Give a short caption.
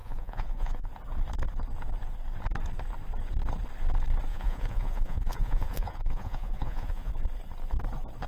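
Mountain bike riding fast down a rocky gravel trail: heavy wind buffeting on the microphone over the crunch of tyres on loose stone, with frequent rattles and knocks from the bike over rocks.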